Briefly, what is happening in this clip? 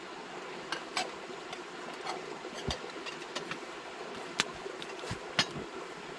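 Wood campfire crackling, with irregular sharp pops and snaps over a steady hiss.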